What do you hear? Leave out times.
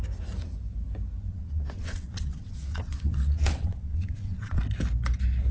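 A leather sandal being handled: its large metal buckle gives light clicks and jingles, and the leather strap scrapes, with a few sharper clicks scattered through. A steady low hum runs underneath.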